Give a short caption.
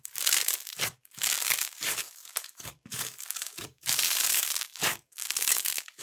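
Hands squeezing and pressing a bingsu bead slime, its tiny plastic beads crunching and crackling.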